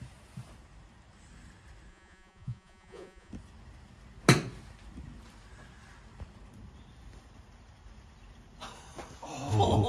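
A single sharp crack about halfway through: a wedge striking a golf ball cleanly off a driving-range mat.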